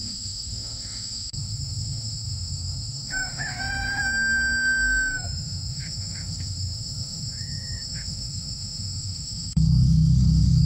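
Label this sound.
rooster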